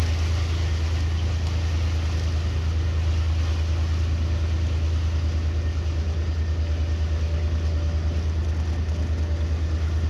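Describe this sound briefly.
A boat's engine runs steadily with a deep, even drone.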